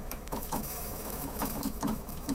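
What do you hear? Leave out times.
Transport buttons on the Sony CDF-760 boombox's cassette deck being pressed with no cassette loaded: a scattered series of light mechanical clicks.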